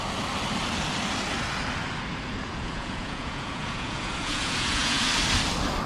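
Cars driving past on a wet street, their tyres hissing through the water on the road; the closest and loudest pass comes about four and a half seconds in.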